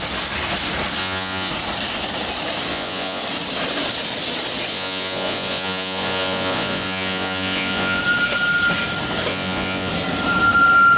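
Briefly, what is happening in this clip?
LMS Stanier Black Five 4-6-0 steam locomotive 44932 arriving with its train.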